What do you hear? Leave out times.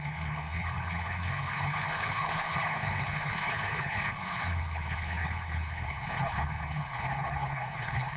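Pro Stock dirt-track race car's engine at racing speed, heard from a camera mounted on the car.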